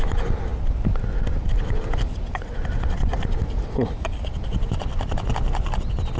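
A convex-grind bushcraft knife carving a feather stick from hard seasoned wood: quick, uneven scraping strokes with knocks and crackles as the blade bites deep into the wood. A short squeak comes about three and a half seconds in.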